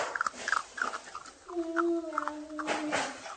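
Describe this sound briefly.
Mini dachshund puppy gnawing and crunching on a small hard chew: a string of crisp clicks and crunches.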